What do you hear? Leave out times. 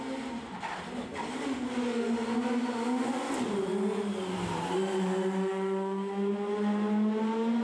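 Opel Adam rally car engine at high revs as the car comes close at racing speed.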